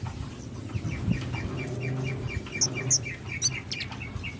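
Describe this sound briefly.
Orange-headed thrush singing: quick runs of short, sharp high notes alternating with stretches of fast rattling trills.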